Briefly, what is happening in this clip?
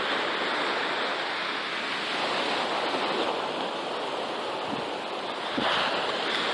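Surf breaking and washing up a sandy beach in steady waves, with wind buffeting the microphone.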